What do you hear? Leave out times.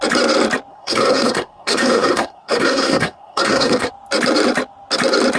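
Cricut Maker cutting machine running a cut on cardstock.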